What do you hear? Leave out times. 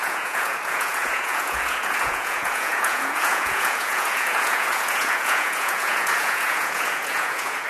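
Audience applauding steadily.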